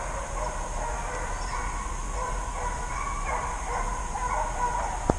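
Deer hounds baying in the distance as they run a trail, faint and patchy, growing a little stronger in the second half. A single sharp click about four and a half seconds in.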